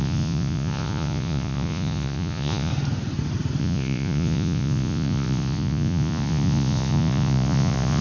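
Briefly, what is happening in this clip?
Steady low motor rumble throughout, with a few faint clicks.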